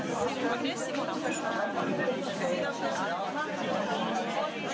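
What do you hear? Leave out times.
A group of people chatting at once, many voices overlapping in a steady babble of conversation.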